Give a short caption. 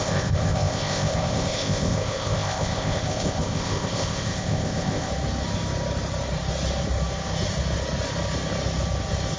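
Military helicopter running on the ground, a steady loud turbine and rotor noise with a low pulsing thump from the blades.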